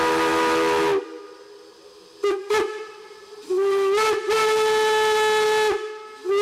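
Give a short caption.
Steam whistle on a stand, fed with steam from a steam locomotive, blown in a series of long and short blasts with several notes sounding together over a steam hiss.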